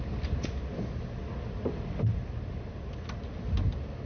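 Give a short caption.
Steady low background rumble with scattered sharp clicks and knocks of tools and metal parts as the engine's cam phasers and timing gears are worked on by hand.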